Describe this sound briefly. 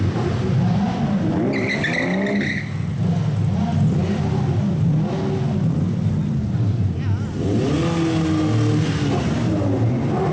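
Sports car engines revving and passing one after another at low speed, their pitch climbing and falling again and again.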